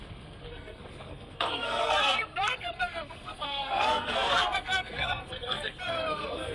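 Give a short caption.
Street background of crowd murmur and traffic.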